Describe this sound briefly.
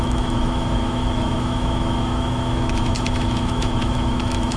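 Computer keyboard keystrokes.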